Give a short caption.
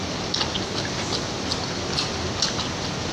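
Close-up chewing of instant noodles.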